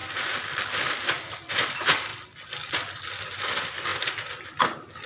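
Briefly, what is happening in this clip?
Rabbit and cat shuffling about on a wire cage floor: scattered clicks and knocks over a continuous crackling rustle.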